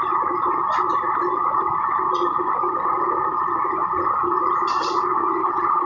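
Commercial gas wok burner roaring steadily at high flame, with scattered light metal clinks of utensils against woks and pots.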